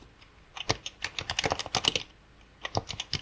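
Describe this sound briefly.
Fast continuous typing on a Happy Hacking Keyboard with Topre switches, a dense run of key clicks broken by a few short pauses.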